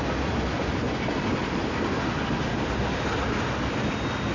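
Train passing: a steady rumble of railcar wheels on the track.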